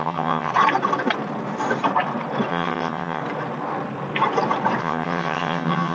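Pickup truck plowing snow with a Western WideOut XL plow, heard from inside the cab: a fairly quiet, steady scraping noise of the blade and tyres through snow, with irregular crackles and clicks.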